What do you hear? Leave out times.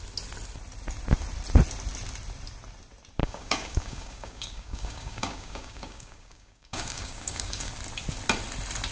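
Banana-and-wheat-flour batter buns sizzling and crackling as they deep-fry in hot oil, with a wire skimmer stirring and turning them as they fry to golden brown.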